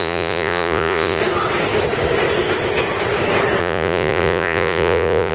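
New York City Subway R143 train rolling past the platform with a steady wheel-on-rail rumble and clatter and a brief high wheel squeal. In the second half a motor whine falls slowly in pitch as the train brakes into the station.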